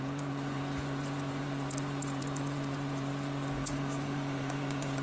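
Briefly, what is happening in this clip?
Small clicks and scrapes of a thin metal pry tool working under the edge of a tablet's glued display panel.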